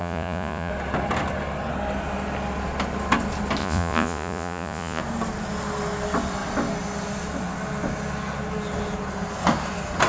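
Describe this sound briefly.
Hyundai 220LC crawler excavator's diesel engine running steadily while it digs and loads soil.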